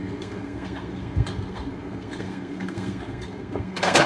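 Light scattered clicks of a hand tool working the nut off a front wheel axle of a homemade RC car, over a low steady hum, with a sharp metallic clatter about four seconds in.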